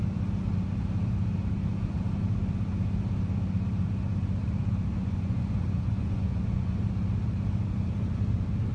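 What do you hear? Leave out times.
Single-engine floatplane's piston engine and propeller running steadily, a low drone heard from inside the cabin.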